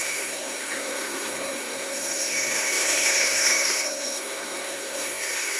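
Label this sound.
bandsaw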